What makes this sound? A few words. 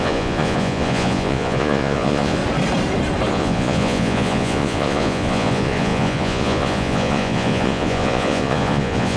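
freight train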